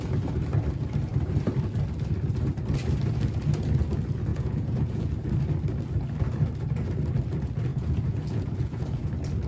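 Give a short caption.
A flock of young pigeons pecking grain off a concrete floor: a dense, rain-like patter of beak taps, over a steady low hum.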